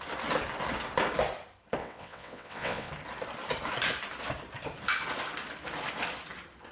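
Clear plastic bag crinkling and rustling in irregular bursts as a metal drawer-slide rail is pulled out of it, with a couple of sharp clicks from the rail being handled about a second in.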